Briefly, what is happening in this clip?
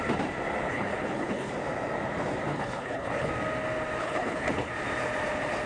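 Kintetsu 2800-series electric motor car running, heard from on board: the traction motor and gear whine falls slowly as the train slows.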